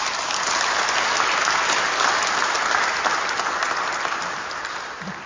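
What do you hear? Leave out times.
Audience applauding in a church.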